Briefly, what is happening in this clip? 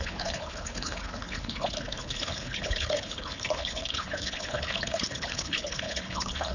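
Steady trickle of circulating aquarium water, with many small drips and splashes.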